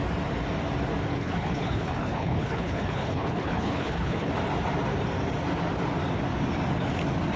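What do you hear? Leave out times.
New York City subway E train running through a tunnel, heard from inside the car: a steady, loud rumble of wheels and car body on the rails.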